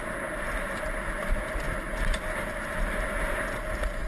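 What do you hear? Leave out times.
Mountain bike rolling fast down a dirt trail strewn with leaves.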